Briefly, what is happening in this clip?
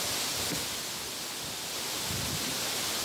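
Steady rush of a mountain waterfall and its rocky stream, a constant hiss of falling water.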